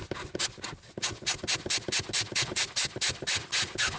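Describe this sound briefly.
Atwood hand bilge pump being worked by hand, drawing water through corrugated tubing out of a flooded air-conditioner secondary drain pan.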